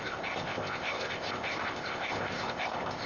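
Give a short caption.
Metal spoon stirring thick barley-and-date porridge in a stainless-steel electric pot: a steady scraping with many small clicks.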